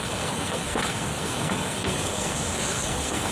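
Bamboo poles knocking lightly against each other as they are handled and set in place: a handful of short hollow knocks, the loudest a quick pair about half a second in. A steady high insect hiss runs underneath.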